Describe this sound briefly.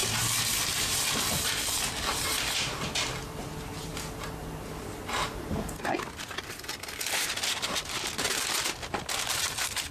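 Wax paper rustling and crinkling as it is handled and pressed into a metal baking pan.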